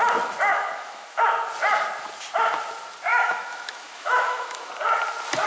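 Tree-barking bird dog baying at a game bird it has treed, a steady run of sharp high-pitched barks, about one and a half a second and often in pairs. The barking holds the bird in the tree and marks its place for the hunters.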